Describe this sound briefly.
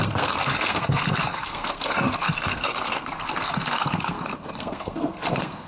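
Rummaging through discarded goods and bags in a dumpster: dense rustling and clatter of packaging.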